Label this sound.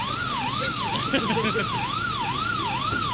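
siren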